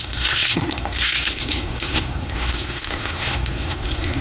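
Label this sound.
cement handling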